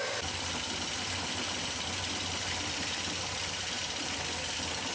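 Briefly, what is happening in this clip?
MGB's 1.8-litre B-series four-cylinder engine with twin SU carburettors running at idle, steady and slightly rough. The owner puts the roughness down to too little choke and a mixture that still needs tuning.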